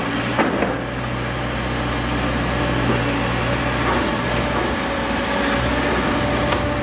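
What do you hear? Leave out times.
Large hydraulic demolition excavator running.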